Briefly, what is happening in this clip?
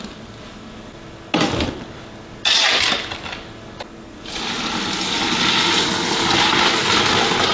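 A sharp knock and a short clatter of a metal pan being handled.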